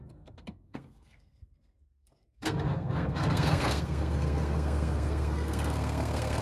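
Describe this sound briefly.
A few knocks.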